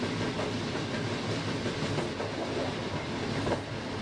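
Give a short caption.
Passenger train running steadily at speed, heard from inside its rear cab: a continuous rumble of wheels on the rails with rapid clicking over rail joints and a steady hum underneath.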